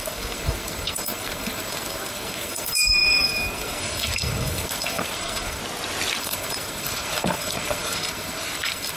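Soft, scattered handling sounds of a raw whole turkey being rubbed with a cut orange: wet squishes and light taps. A brief ringing clink comes about three seconds in.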